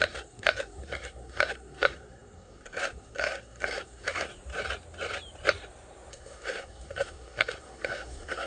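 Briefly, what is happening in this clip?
A fresh coconut half being grated by hand.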